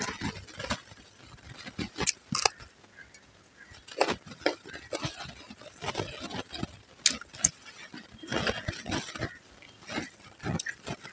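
Close-miked eating sounds: irregular wet chewing and lip smacks, with fingers mixing rice on a steel plate.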